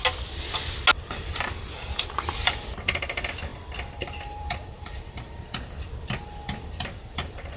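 Scattered light clicks and taps from a plastic collapsible accordion lantern being pulled open and hung on a lantern stand, with a sharper click about half a second in and a quick run of small clicks about two and a half seconds in.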